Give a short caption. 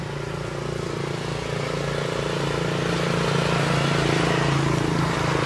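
A motor engine running steadily with a low hum.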